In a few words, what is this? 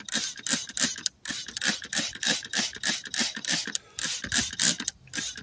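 spray bottle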